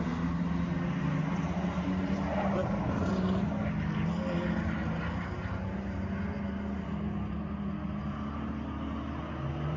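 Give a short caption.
Speedway sedan race car engines running hard on a dirt track.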